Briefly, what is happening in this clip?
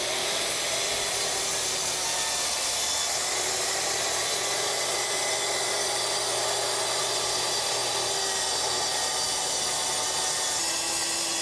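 Festool TS 55 plunge-cut track saw cutting along its guide rail through a sheet of plywood, the blade set 26 mm deep so it also cuts into the sacrificial table underneath.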